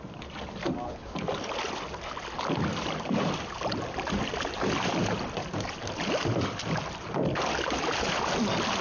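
Water sloshing and splashing against a boat's hull with wind on the microphone, as a large hooked shark thrashes at the surface alongside; the splashing grows louder and hissier near the end, with a single knock just before.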